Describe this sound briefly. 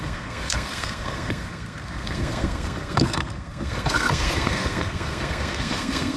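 Steady low outdoor background of wind and water around a boat on open water. A few short knocks and clicks stand out.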